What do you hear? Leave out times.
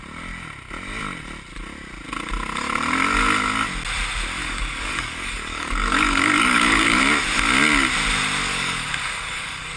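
Suzuki RM-Z450 four-stroke single-cylinder motocross engine under riding load, its revs rising and falling over and over as the rider accelerates and shifts around a dirt track.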